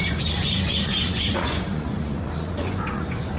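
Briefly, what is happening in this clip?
Many birds chirping in short high notes.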